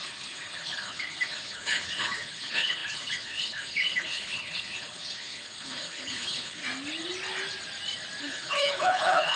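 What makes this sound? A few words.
rooster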